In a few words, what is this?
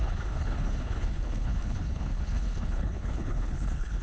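rotary aircraft engine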